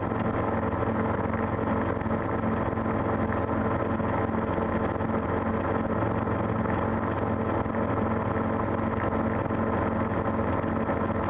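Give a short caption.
Calidus gyroplane's engine running steadily at idle with the throttle closed, an even engine drone heard from inside the enclosed cockpit during an idle-power descent.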